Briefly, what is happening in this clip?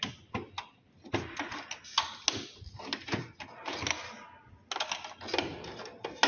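Irregular clicks and short scrapes of a flat-head screwdriver working against the plastic side frame of a laser printer, pressing at the white release catch that lets the drum unit drop into place.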